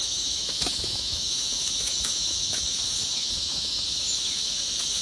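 Steady high-pitched insect chorus, with a few faint clicks and rustles of leaves and vines being handled.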